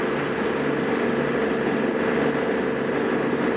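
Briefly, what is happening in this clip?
A motor cruiser's engine running steadily while underway, loud, with wind and water rushing past the hull.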